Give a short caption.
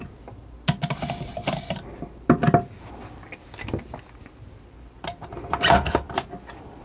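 Espresso puck preparation: the clinks and clunks of a portafilter, dosing funnel and tamper being handled on a wooden tamping station. A handful of sharp knocks.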